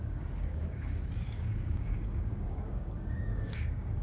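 Steady low background rumble, with a couple of faint, brief high squeaks, one about one and a half seconds in and one near the end.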